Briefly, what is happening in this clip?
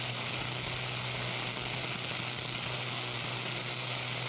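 Husqvarna 325iLK battery string trimmer spinning square .080 trimmer line at a steady high speed while edging grass along a concrete sidewalk: a constant whirring hum with a dense hiss of cut grass and line striking the pavement edge.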